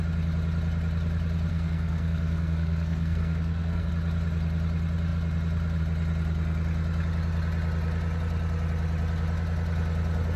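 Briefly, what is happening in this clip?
OMC 5.7-litre small-block V8 stern-drive engine idling steadily out of the water, cooled by a garden hose feeding the Cobra outdrive, with exhaust water splashing out at the propeller onto concrete. The owner's complaint about this engine is a clanking noise and overheating.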